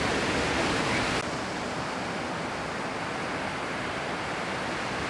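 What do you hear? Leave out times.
Ocean surf: a steady wash of waves breaking.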